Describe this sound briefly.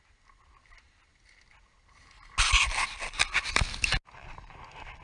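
Footsteps crunching on grit-covered glacier ice, faint and irregular.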